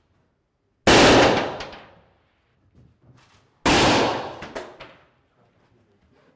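Two shots from a suppressed Kalashnikov SVCh-308 semi-automatic sniper rifle in 7.62×51 mm (.308), about three seconds apart. Each bang rings on and dies away over about a second.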